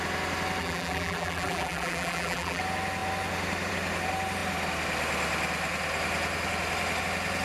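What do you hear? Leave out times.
A 1992 Ford F450's 7.3-litre V8 diesel engine idling steadily.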